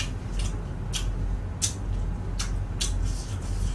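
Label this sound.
fried chicken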